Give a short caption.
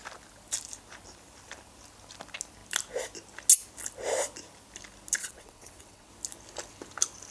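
Close-miked eating: biting and chewing a shawarma wrap.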